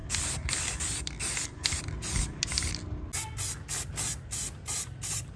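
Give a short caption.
Aerosol spray paint can hissing in many short bursts as parts are spray-painted.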